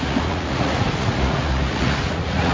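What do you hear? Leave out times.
White water of a river rapids ride rushing and splashing around a round raft, a steady rush of water heard from on board.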